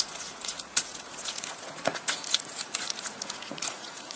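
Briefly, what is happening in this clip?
Silicone spatula mixing thick sweet potato paste in a stainless steel bowl: irregular scraping and small clicks of the spatula against the metal.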